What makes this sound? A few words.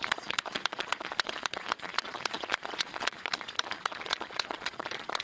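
crowd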